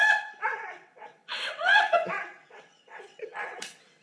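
A dog barking: a few short, high-pitched barks with a rise and fall in pitch, fainter toward the end.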